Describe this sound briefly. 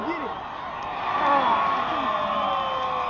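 Football crowd in the stands cheering and yelling, many voices at once.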